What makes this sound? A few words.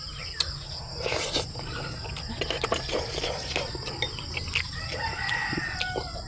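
rooster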